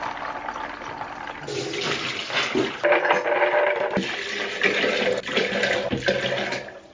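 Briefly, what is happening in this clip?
Water running and splashing while soaked almonds are tipped from a metal mesh strainer into a plastic blender jug.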